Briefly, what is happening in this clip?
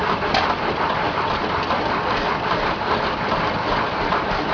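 Vintage engine machinery running steadily with a dense, fast mechanical clatter.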